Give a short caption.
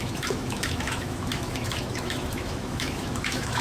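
Water splashing and sloshing as hands work freshly made rice cakes in a basin of cold water, with many small splashes and drips over a steady low machine hum.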